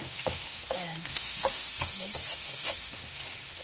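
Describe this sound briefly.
Shrimp sizzling in hot oil in a nonstick wok, stirred and tossed with a spatula: a steady sizzle broken by frequent scrapes and knocks of the spatula against the pan.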